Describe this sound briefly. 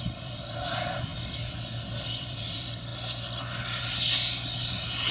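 Farm vehicle engine running with a steady low hum.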